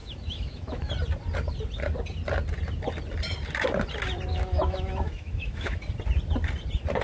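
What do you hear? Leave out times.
Chickens clucking while dogs eat from bowls, with frequent small clicks and smacks of eating.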